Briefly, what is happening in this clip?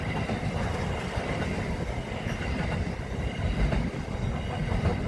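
SCT freight train's wagons rolling steadily past at speed: a continuous rumble and clatter of steel wheels on the rails, with a faint steady high-pitched ring running through it.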